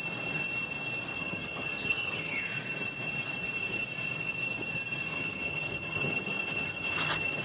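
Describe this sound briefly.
Insects droning: a steady, unbroken high-pitched buzz on several pitches at once, with a few faint clicks and rustles.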